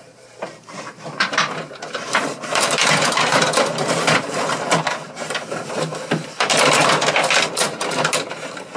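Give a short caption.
Gretzky rod-hockey table in play.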